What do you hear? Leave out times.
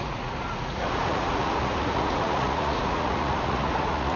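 Outdoor road traffic noise.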